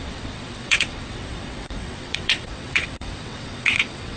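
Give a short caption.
Metal tweezers tapping and clicking against a clear plastic mould tray as small soft-candy balls are set into its holes one by one. The clicks are light, short and irregular, some coming in quick pairs.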